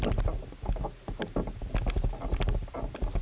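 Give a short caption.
Kayak paddle blades splashing in and out of the water with each stroke, and water washing along the hull.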